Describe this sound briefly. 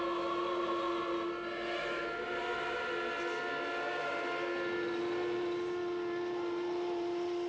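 Train horns held in one long, steady blast, several tones sounding together over a strong low note.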